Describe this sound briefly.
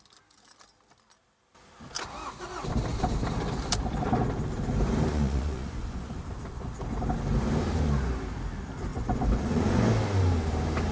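Ford Mondeo Mk3's four-cylinder petrol engine being started with its spark plugs swapped between cylinders. Faint clicks of the key come first.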